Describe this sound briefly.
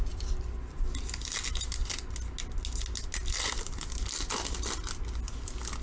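Foil wrapper of a pack of baseball cards being torn open by hand.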